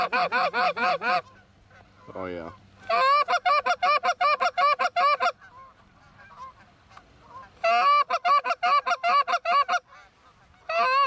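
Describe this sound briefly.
Canada goose honks and clucks in rapid runs.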